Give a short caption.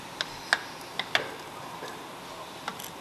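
Light, scattered metal clicks and taps as a Screaming Eagle 131 piston, with its rings fitted, is handled and set onto the connecting rod between the cylinder studs. The clicks are irregular.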